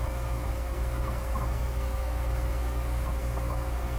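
Steady low electrical hum with a faint, steady higher whine, and a few faint soft ticks scattered through.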